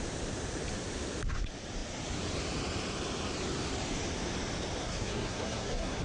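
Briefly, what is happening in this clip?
Steady rushing noise of creek water pouring over a low dam.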